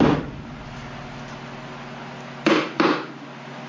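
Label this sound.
hammer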